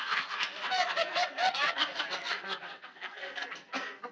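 A group of people laughing together, many voices at once, dying away toward the end.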